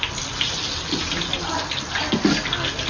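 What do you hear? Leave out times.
Masala-coated fish pieces frying in hot oil in a black iron kadhai.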